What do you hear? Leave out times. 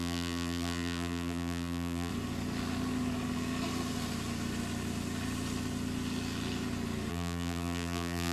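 Gas pressure washer engine running steadily under load, a 3400 PSI DeWalt, with the hiss of water jetting from a rotary surface cleaner working across concrete.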